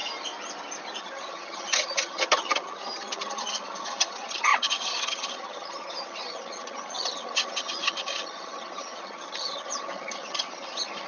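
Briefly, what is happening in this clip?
Scattered light clicks and taps of small metal hardware being handled and fitted on a steel press frame, coming in short clusters over a quiet background.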